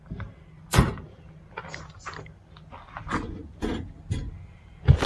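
Wire-mesh crab pots being handled while they are baited with chicken drumsticks: scattered clicks, knocks and rattles, with a sharp knock about half a second in and a louder clatter near the end.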